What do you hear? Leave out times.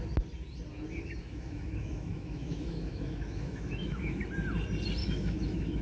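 Birds chirping over a low rumble that slowly grows louder as a distant train hauled by an ALCO diesel locomotive approaches.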